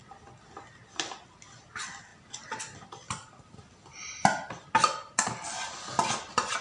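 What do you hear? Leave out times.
A utensil scraping thick cake batter out of a stainless-steel mixing bowl, with an irregular run of metal clinks and knocks against the bowl and longer scraping stretches that come in two busy spells.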